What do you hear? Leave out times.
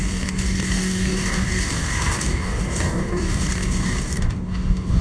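A steady low mechanical hum, like an engine running, underlies the whole stretch.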